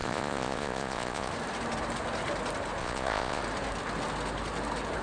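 Steady sizzling of hotteok batter frying in oil on a flat metal griddle, over a low rumble of street noise.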